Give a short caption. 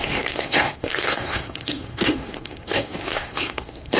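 Glossy slime being squished, stretched and folded by hand, giving sticky crackling and popping sounds in quick irregular runs, with two short pauses.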